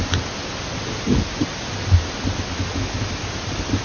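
Handling noise from the camera being moved about: a few faint, low thuds and bumps, with one short click about a third of a second in.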